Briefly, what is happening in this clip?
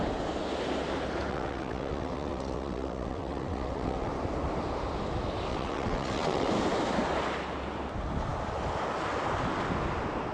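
Shallow surf washing and foaming in and out, with wind buffeting the microphone.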